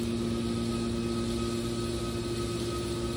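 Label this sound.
machinery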